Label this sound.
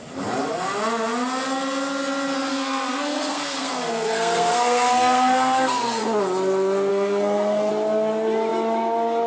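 race car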